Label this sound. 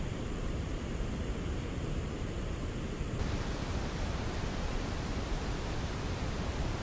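pink noise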